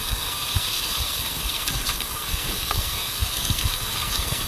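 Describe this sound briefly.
Mountain bike rolling fast down a dirt trail: wind buffeting the on-bike camera microphone, with tyre noise on the dirt and scattered rattling clicks from the bike over rough ground.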